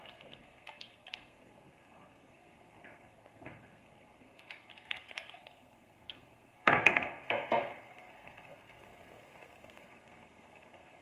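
Minced garlic frying in hot butter and olive oil in a pan, with scattered small pops and crackles. About six and a half seconds in comes a brief run of a few much louder sharp knocks.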